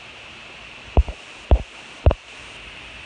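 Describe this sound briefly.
A series of about ten dull, sharp thumps and knocks, some coming in quick pairs, with two short stretches of low rumbling between them.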